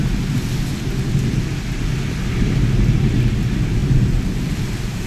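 Thunder rumbling low and continuously through the storm, over the steady hiss of rain.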